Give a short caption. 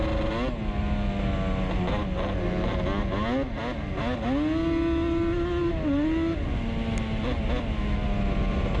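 Two-stroke ATV engine under way on a trail, its pitch rising and falling with the throttle.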